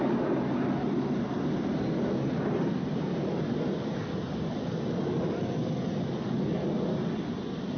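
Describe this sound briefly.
Jet engine rumble from an Airbus A330 MRTT tanker and its escorting Dassault Rafale fighters flying low overhead.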